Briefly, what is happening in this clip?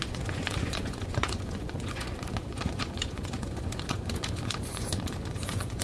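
Burning firewood crackling, with irregular sharp pops and snaps scattered over a steady low background.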